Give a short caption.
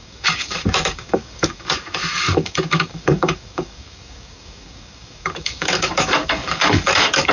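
Hands gripping and turning the plastic base of a Lightning 2000 plasma lamp: scattered faint clicks and rubs.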